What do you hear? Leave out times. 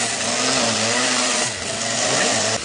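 Petrol chainsaw running and cutting into a wooden log, its engine pitch rising and falling as it revs through the cuts, with a couple of abrupt jumps in the sound.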